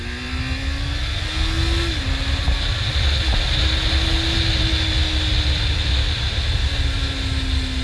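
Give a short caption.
Honda CB400 Super Four's inline-four engine under way on the road.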